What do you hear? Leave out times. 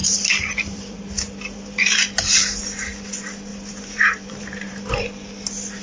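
Small scattered clicks and rustles of hands handling hookup wires and a cardboard-mounted rotary switch, over a steady low hum.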